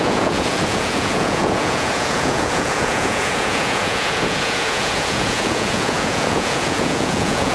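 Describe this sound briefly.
Sea surf breaking and washing up a sandy beach in a steady rush, with wind blowing across the microphone.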